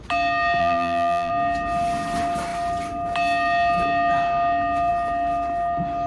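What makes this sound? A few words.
bell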